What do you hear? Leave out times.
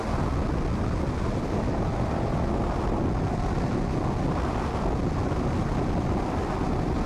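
A motorcycle riding at speed: steady engine noise mixed with wind rushing over the microphone, unbroken throughout.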